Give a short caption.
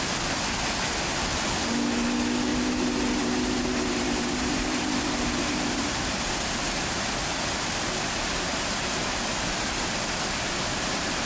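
A waterfall's falling water rushing loudly and steadily at close range.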